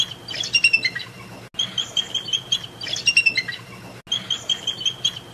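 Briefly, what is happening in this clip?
Bald eagles calling: a high, chattering series of quick piping notes.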